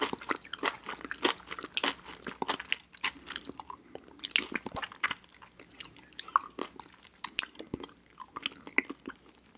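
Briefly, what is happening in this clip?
Close-miked chewing and crunching of a chopped lettuce salad by two people eating, with wet mouth sounds.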